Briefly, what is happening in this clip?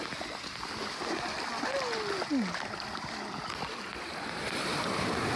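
Waves washing on a sandy shore.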